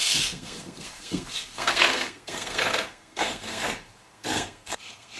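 A sheet of cement backer board knocks against the wall framing, then a series of short, rough scrapes as the board is slid and pressed into place against the studs.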